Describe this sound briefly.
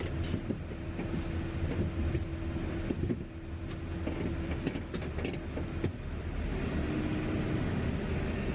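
Mitsubishi Fighter truck's turbocharged diesel engine, heard from inside the cab while driving over a rough dirt road.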